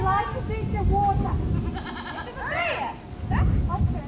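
A mixed herd of goats and sheep bleating. There is a wavering bleat about halfway through, then a rising-and-falling call, with people's voices around them.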